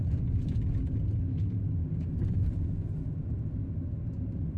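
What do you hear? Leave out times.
Car on the move heard from inside the cabin: a steady low rumble of engine and tyre noise, with a few faint ticks.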